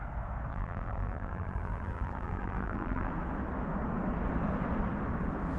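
Steady low rumble of road traffic crossing the bridge overhead, swelling a little in the middle.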